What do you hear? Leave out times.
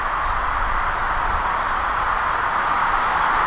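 Outdoor ambience.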